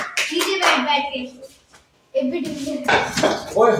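People talking in short bursts, with a pause near the middle and a single sharp knock about three seconds in.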